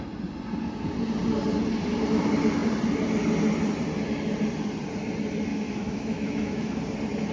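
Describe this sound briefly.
Sydney Trains Waratah electric multiple unit passing through the station.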